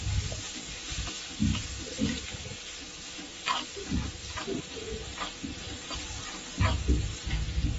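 Sliced onions and cumin seeds frying faintly in a kadhai, a spatula stirring and scraping them against the pan in uneven strokes.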